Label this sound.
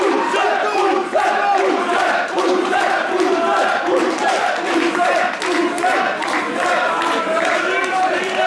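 crowd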